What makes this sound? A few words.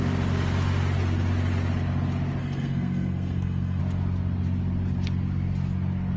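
car engine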